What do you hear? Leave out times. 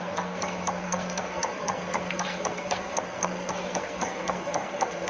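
Home-built yoke-drive gamma Stirling engine running steadily.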